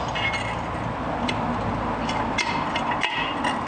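Small metal clicks and clinks of scooter headset parts being fitted into the head tube: three sharp clicks, the loudest about two and a half seconds in, with lighter handling noise between.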